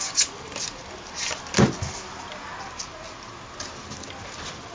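Pokémon trading cards sliding and flicking against each other in the hands as a fresh pack is flipped through: a few soft card flicks in the first two seconds, the loudest a sharp snap just under two seconds in, then only faint rustling.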